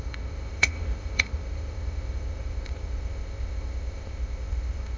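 A metal spoon clicking lightly against a ceramic plate a few times while eating, the sharpest clicks about one and one and a half seconds in, over a steady low hum.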